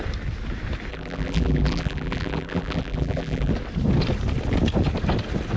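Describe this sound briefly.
Mountain bike riding down a bumpy forest dirt trail: tyres rolling over dirt and roots, the bike rattling and clicking over the bumps, with wind rushing over the microphone.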